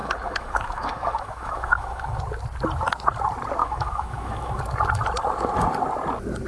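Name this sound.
water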